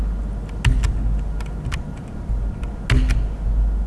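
A few sharp clicks and knocks over a low steady hum, the two loudest about one second and three seconds in, with fainter ticks between them.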